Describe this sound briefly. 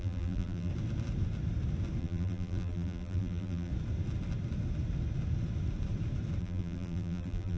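Steady low rumble of a jet airliner heard from inside the cabin as it taxis, the engines running at low power.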